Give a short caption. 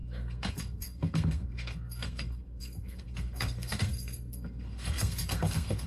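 Two small dogs, one a puppy, playing on a hardwood floor: metal collar tags jingling and claws clicking and scrabbling in irregular bursts as they tussle.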